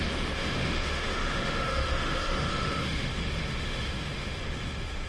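Two-stroke 50 cc scooter engine (MBK Booster with a Polini 50 kit) running while riding, under heavy wind rumble on the helmet-mounted camera. Its faint steady whine fades out about three seconds in.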